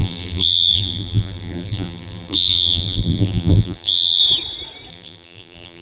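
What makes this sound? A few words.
whistle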